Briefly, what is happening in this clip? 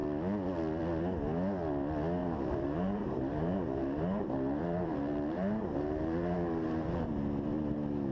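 Dirt bike engine heard on board, revving hard and easing off over and over as it is ridden through the track, its pitch climbing and dropping with each throttle change and gear shift.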